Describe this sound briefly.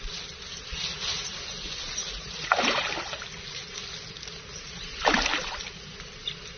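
A hooked fish thrashing at the water surface as it fights the line.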